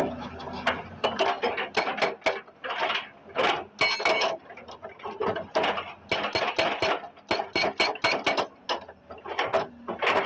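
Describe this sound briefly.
A Kobelco SK200 excavator's diesel engine running steadily under load while it digs.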